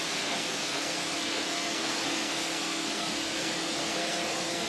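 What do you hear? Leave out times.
STIHL pressure washer running, its high-pressure water jet hissing steadily as it sprays concrete walls and floor, with a faint motor hum underneath.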